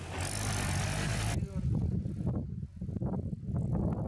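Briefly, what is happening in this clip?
Mahindra 475 DI tractor's diesel engine running steadily as the tractor pulls a loaded trailer, with the sound changing abruptly at edits.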